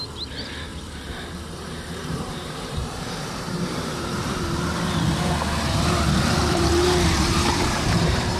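Suzuki Potohar (SJ410) jeep's 1.0-litre four-cylinder engine running as it climbs a rocky dirt track, growing louder as it approaches and passes close about six and a half seconds in, with its tyres rolling over loose stones.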